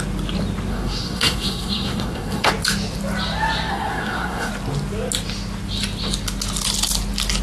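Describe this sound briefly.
Chewing and crunching of cooked rhino beetles, with a few sharp cracks of the hard shells.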